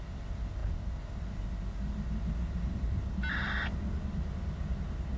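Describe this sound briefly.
Norfolk Southern diesel locomotive engine running with a steady low rumble.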